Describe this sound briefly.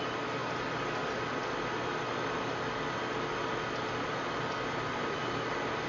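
Metal lathe running steadily, its motor and gear train giving a constant whine, while a center drill in the tailstock chuck cuts into the center of the spinning billet's end face. There are a few faint ticks over the hum.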